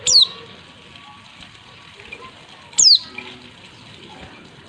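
Female white-eye (pleci) giving short, sharp call notes that fall steeply in pitch. There are two about three seconds apart, and a third begins right at the end, over faint soft twittering.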